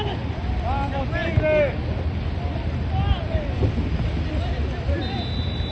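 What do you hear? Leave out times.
Distant shouts of players on a soccer field over a steady low rumble of wind on the microphone.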